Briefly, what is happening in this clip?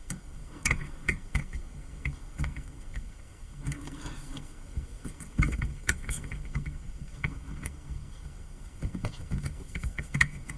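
Small irregular clicks and taps of pliers and a soldering iron tip on a circuit board, pulling leftover wire legs out of the solder holes of a removed mini USB port, over a faint low hum.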